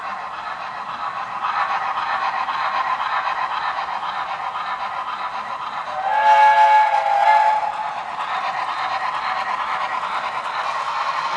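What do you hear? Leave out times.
Model steam locomotive with a sound decoder running along the layout track with a steady running sound.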